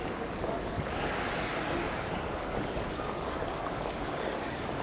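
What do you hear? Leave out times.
Outdoor street ambience: a steady wash of city traffic noise and wind on the microphone.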